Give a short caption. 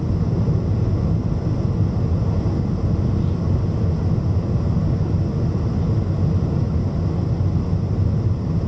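Steady low rumble of a Boeing 747's engines and rushing airflow heard inside the passenger cabin during the descent to land.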